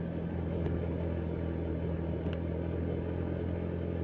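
Motor scooter engine running at a steady cruise, with tyre and road noise and a couple of faint clicks.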